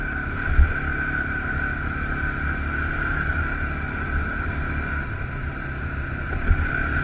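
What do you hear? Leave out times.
Single-cylinder four-stroke ATV engine running at varying throttle, its pitch rising and falling, with a steady high whine over it and several sharp knocks.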